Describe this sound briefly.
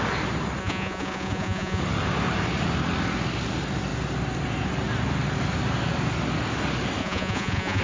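Road traffic passing close by, several vehicles sweeping past one after another, over the steady running of a CAT 320D excavator's diesel engine as it digs and loads a dump truck.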